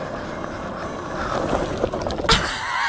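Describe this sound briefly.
Wind and tyre noise from an electric ATV ridden at speed on a rough track, with no engine sound.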